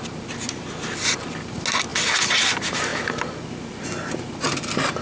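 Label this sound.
handling noise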